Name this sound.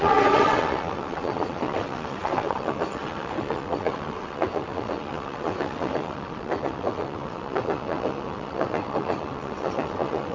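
train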